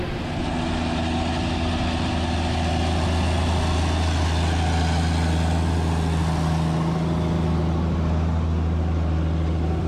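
Versatile 936 articulated four-wheel-drive tractor's Cummins 14-litre six-cylinder diesel running steadily with a low drone while pulling a seven-bottom moldboard plow through the ground.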